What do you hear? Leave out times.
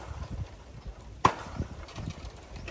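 An axe chopping into a standing bamboo stalk.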